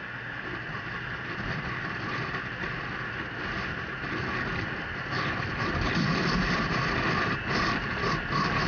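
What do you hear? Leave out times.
Riding noise of a Honda Silver Wing 600 maxi-scooter in motion: wind rush with gusty buffeting over the engine and road noise.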